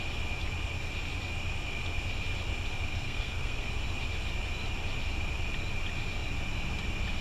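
Outdoor night ambience: a steady, unbroken high insect trill, over a low rumble.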